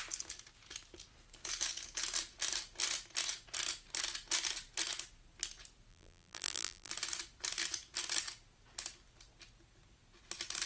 Sound effects > Objects / House appliances
Airsoft MP5 Mag charging the spring feeder - Djimic3 Split mono
Reminder to never point anything gun like (toy or not) at people. If you know it's empty, if you know it's safe, please still practice good gun handling and respect. Subject : A electric airsoft MP5. Date YMD : 2026 January 23 Location : France Indoors. Hardware : DJI MIC 3 left = Trigger/motor. Dji mic 3 Right = Barrel mic. Weather : Processing : Trimmed and normalised in Audacity. Notes : Tips : There were 4 mics (NT5 Overhead, NT5 Motor/trigger, DJi MIC 3 trigger/motor, Dji Mic 3 barrel exit). No stereo pair really, but two recordings are grouped as a mono pair for safe-keeping and timing/sync. I suggest you mess with splitting /mixing them to mono recordings. If you know it's empty, if you know it's safe, please still practice good gun handling and respect.
MP5, Air-soft, DJI, Airsoft, spring, Charging, MIC3, feeding, Mono, winding, Mag